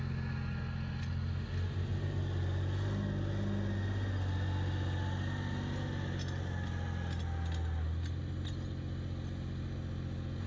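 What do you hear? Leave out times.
Massey Ferguson 2640 tractor's six-cylinder diesel engine running steadily under load, growing louder as the tractor comes close towing a land leveller.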